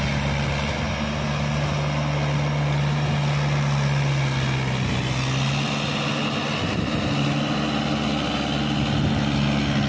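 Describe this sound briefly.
Diesel tractor engine working hard under load, pulling a trolley heaped with soil.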